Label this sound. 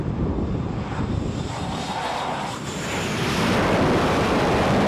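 jet engine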